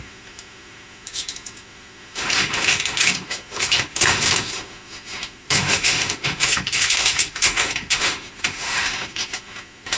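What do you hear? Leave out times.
Clam shells and crab pieces clinking and scraping against each other and a non-stick frying pan as they are moved around. The light clicks come irregularly.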